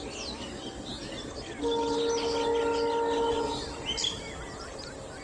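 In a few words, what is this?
train horn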